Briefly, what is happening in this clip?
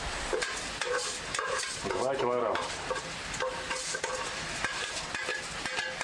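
Washed rice being tipped from an enamel pot into a kazan of boiling pilaf broth, with a metal skimmer scraping and tapping against the pot, over a steady sizzling, bubbling hiss from the broth.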